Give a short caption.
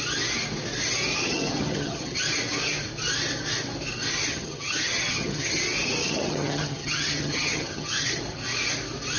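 A 1/28-scale Mini-Z radio-controlled car with its stock brushed motor, running laps.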